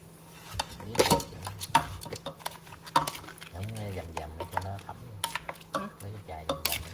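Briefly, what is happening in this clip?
A plastic pestle and spoon working shredded green papaya salad in a stainless steel bowl: irregular clicks, knocks and scrapes against the metal as the salad is bruised and tossed in the bowl in place of a mortar.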